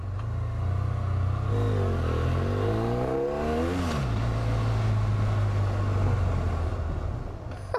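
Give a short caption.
Motorcycle engine running at low speed, a steady low hum.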